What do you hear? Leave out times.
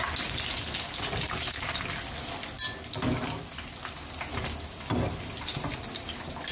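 Yeast donuts deep-frying in a pan of hot oil, a steady sizzle that thins out as the finished donuts are lifted out, with a few knocks and a sharp click of the metal slotted spatula against the pan and mesh strainer.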